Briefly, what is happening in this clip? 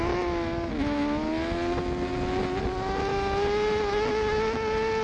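Racing motorcycle engine heard close up from an onboard camera at speed on a track, revs rising and falling through the lap.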